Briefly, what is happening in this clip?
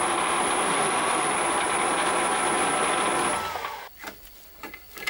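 TV-7M school lathe running with a twist drill cutting a pilot hole through a steel angle.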